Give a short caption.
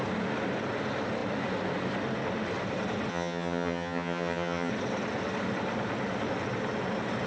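Heavy-lift crane helicopter hovering overhead during a lift: loud, steady rotor and turbine noise with a thin, high steady whine above it.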